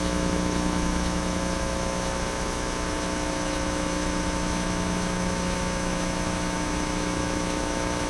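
Steady electrical hum with hiss, made of several unchanging tones with no other sound.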